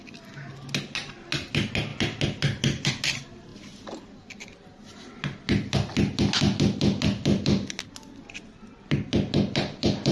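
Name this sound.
stick tapping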